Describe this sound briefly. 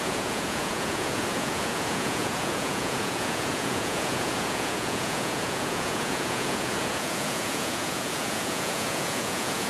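Loud, steady rush of white water pouring over a river weir and churning down a concrete fish pass.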